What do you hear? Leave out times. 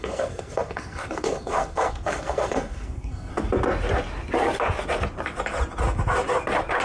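Wax rubbed in repeated short strokes along the sides and back of a single-hung window's sash channel.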